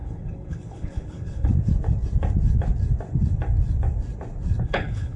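Wooden rolling pin rolling out roti dough on a round wooden board: rhythmic rubbing strokes about two to three a second, with one louder wooden knock near the end.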